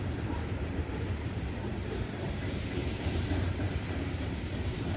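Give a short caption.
Loaded Norfolk Southern coal hopper cars of a freight train rolling past close by: a steady, loud rumble of steel wheels on the rails that holds even throughout.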